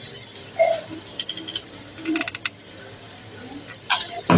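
Small metal gear motors being handled on a cardboard surface: a run of quick light clicks in the first half, then two sharp knocks about four seconds in, the second the louder.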